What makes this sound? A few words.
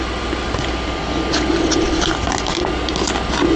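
trading cards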